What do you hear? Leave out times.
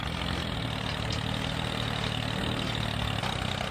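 Tractor engine running steadily at a constant, idle-like speed.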